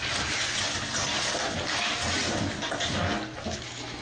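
Miniature American Shepherd eating wet canned dog food from a paper plate: irregular wet chewing, smacking and licking, loudest about two and three seconds in.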